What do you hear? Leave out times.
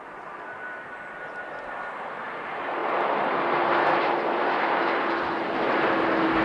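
Airbus A220-300's Pratt & Whitney geared turbofan engines on landing.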